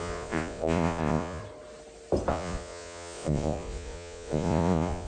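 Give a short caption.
Irregular knocks and thumps from an interior door being handled and footsteps on the floor in a small room.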